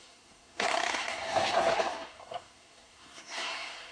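Snap-on impact wrench hammering for about a second and a half, spinning off the input shaft nut of a Porsche 915 transaxle. A shorter, quieter burst follows near the end.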